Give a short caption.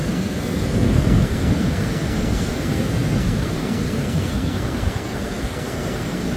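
Sea waves washing against a stepped concrete sea wall, a steady surging rush that swells and eases, with wind buffeting the microphone.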